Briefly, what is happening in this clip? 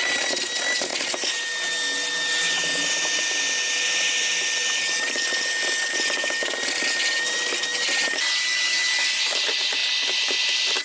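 Vacuum cleaner running steadily with a high whine that wavers slightly in pitch, its hose nozzle sucking over car carpet, with scattered short clicks.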